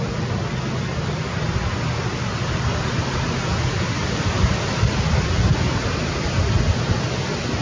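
Wind on the microphone: a steady hiss with gusty low rumbling that swells and fades unevenly.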